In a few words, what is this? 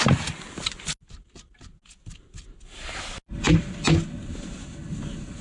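hatchet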